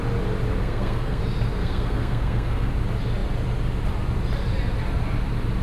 Shuidui Rd., Wugu Dist. - Morning in the street
Morning, in the street, Traffic sound, birds sound
Wugu District, 水碓路3號, 6 May 2017